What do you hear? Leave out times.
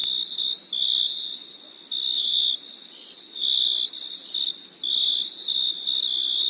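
Cricket chirping.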